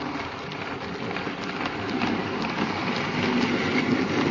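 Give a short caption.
Model railway locomotive running along the track: a steady whirring rumble from the small motor and wheels, with rapid clicking over the rail joints.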